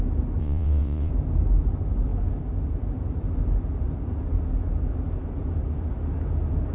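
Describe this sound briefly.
Steady low rumble of a car driving at road speed, engine and tyre noise heard inside the cabin.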